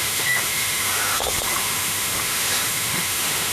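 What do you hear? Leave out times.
Pan of onishime broth with chicken and vegetables simmering steadily.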